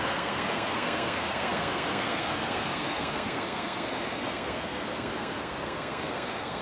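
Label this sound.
river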